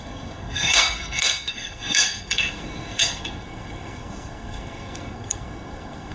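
Slide hammer's sliding weight slammed against its stop five times, with sharp metallic clanks that ring briefly, jerking a drilled oil gallery plug out of a cast-iron Ford FE V8 engine block.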